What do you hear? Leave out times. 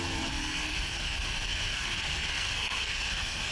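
Steady rushing noise of a waterfall crashing into its plunge pool, with splashing from swimmers in the churned-up water close by.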